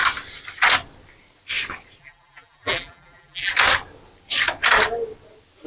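Writing on a board: about seven short, sharp taps and strokes of a pen or marker, spread irregularly over several seconds, with silence between them.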